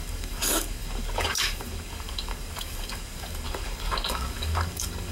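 Close-miked mouth chewing of tuna-stuffed squid: faint wet clicks and squishes, a few louder ones at irregular moments, over a steady low hum.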